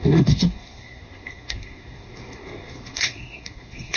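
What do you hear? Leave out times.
Small screwdriver and wire ends working the screw terminal blocks of a circuit board: faint, irregular clicks and ticks, about ten in all.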